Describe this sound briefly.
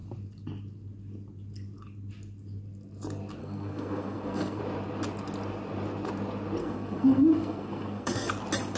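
A person chewing and crunching a mouthful of som tam, spicy papaya salad with thick noodles and fresh greens, with many small wet clicks of chewing over a steady low hum.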